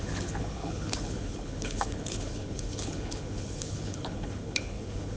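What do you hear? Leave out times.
Meeting-room background.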